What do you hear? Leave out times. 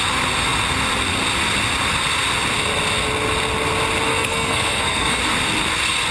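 Sport motorcycle running at high motorway speed: a steady rush of wind and road noise with the engine's note faint underneath.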